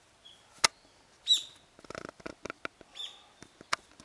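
Sharp sharp clicks, the loudest just under a second in, then a short harsh bird call at about a second and a half and a second call a little after three seconds, with scattered clicking and rustling between them.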